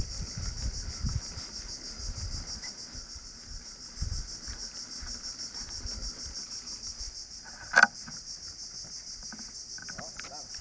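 Steady, high-pitched chorus of insects with a fine pulsing texture, with low rumbles beneath it and one sharp click about two-thirds of the way through.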